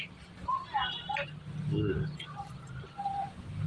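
Fingers mixing rice on a plate by hand, giving a few faint, light ticks, with a faint voice in the background.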